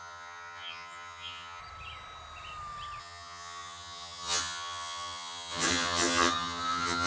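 Electric motor and propeller of a 4S-powered FMS 1500mm Cessna 182 RC plane whining at low throttle on the landing, its pitch slowly falling. A knock at touchdown comes about four and a half seconds in, then a rattle of the wheels and landing gear bouncing over the grass. The motor whine rises near the end as the throttle comes up to take off again.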